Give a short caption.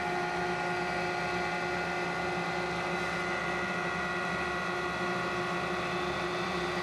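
Landis 1R universal cylindrical grinder running without cutting, its grinding wheel spinning and hydraulic pump on: a steady hum made of several even tones, with no change in speed. The machine is running smoothly.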